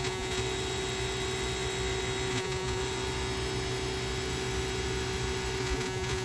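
Navac Break Free battery-powered 4 CFM vacuum pump running steadily with an even hum. It is pulling a deep vacuum near the end of an evacuation, with the line down to about 520 microns.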